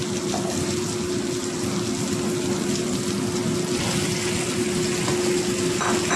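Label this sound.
frying food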